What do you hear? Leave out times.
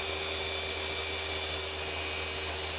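Rupes LHR 15 random-orbital (dual-action) polisher running steadily with its foam pad working polish over car paint: an even, constant-pitch motor whir and hum.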